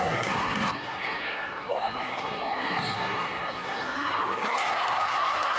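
Basketball game sounds on a hardwood gym court: sneakers squeaking and a ball bouncing, over the voices of players and spectators, louder near the end.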